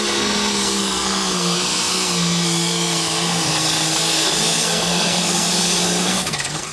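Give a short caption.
Turbocharged engine of a John Deere light limited super stock pulling tractor running flat out under load as it drags the sled, with a high turbo whine over the engine note, whose pitch wavers a little.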